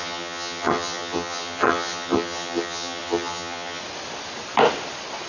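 Clear acrylic stamp block being handled and set against a plastic stamp-positioning tool on a craft mat: about eight faint, sharp clicks and taps, the loudest about four and a half seconds in.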